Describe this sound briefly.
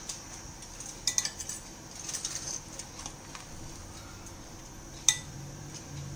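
A spoon clinking and scraping against a non-stick pan as cooked biryani rice is dug into and lifted, with a few sharp clinks scattered over the scooping.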